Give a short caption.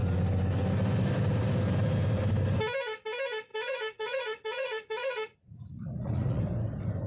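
Bus engine running steadily under load on a winding climb.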